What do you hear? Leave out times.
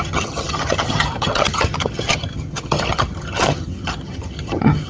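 Cardboard shipping box handled and opened on a wooden table: cardboard scraping and rustling with scattered taps and knocks.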